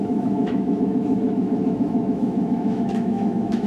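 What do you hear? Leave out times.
A steady low drone of several held tones from the soundtrack of the projected space footage, with a few faint clicks over it.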